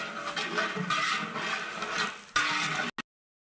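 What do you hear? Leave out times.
Long metal ladle scraping and clanking against the inside of a large aluminium cooking pot while stirring sliced onions frying in oil. The pot rings steadily under the scrapes and knocks.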